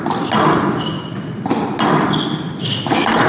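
Squash rally: sharp cracks of racket hitting ball and ball hitting the walls, three in four seconds and ringing in the hall, the loudest near the end. Short high squeaks of the players' shoes on the court floor fall between the hits.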